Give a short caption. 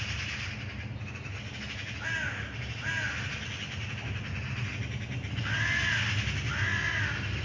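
Crows cawing in repeated bursts of several harsh calls, territorial birds harassing other birds, over a steady low rumble of aircraft engines.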